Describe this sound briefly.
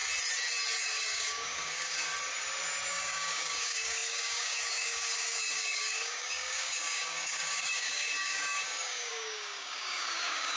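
Angle grinder cutting a groove into a spinning steel yard-tractor wheel rim, the rim turned like a lathe. The motor whine sags and wavers under the pressure of the cut.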